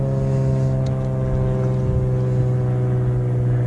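Outboard motor idling with a steady, even hum. A brief sharp click right at the start and a faint tick about half a second in.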